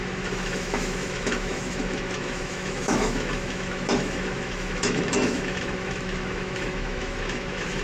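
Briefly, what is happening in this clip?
Egg-battered chicken pieces sizzling as they fry in oil in a metal kadai. A metal spatula scrapes around the pan now and then and gives a few sharp knocks against it as the pieces are turned; the knocks are the loudest sounds.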